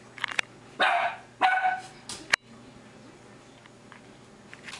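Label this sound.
dog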